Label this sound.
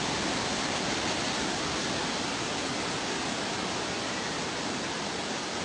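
ocean surf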